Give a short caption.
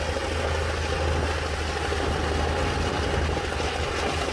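Bulldozer's diesel engine running steadily with a low drone as it works.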